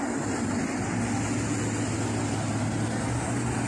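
Steady drone of motor engines under a broad rushing noise.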